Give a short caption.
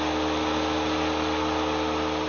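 Hoover Celebrity canister vacuum switched on, its motor spinning up within a moment to a steady whine over rushing air.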